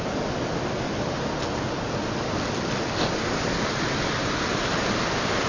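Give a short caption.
Steady rushing of a mountain waterfall, San Antonio Falls, heard as an even hiss.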